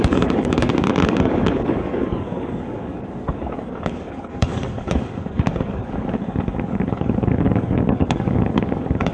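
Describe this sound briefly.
Aerial firework shells bursting in a dense barrage of booms and crackles.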